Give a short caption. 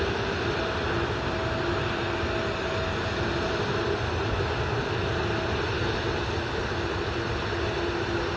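Turbofan engines of taxiing jet airliners, including a Qatar Airways Airbus A330, running at taxi power: a steady whine over a rumble.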